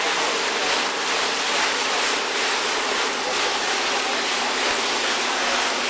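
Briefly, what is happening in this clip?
Steady rush of wind and water with a steady low engine hum underneath, as from a motorboat under way on a lake.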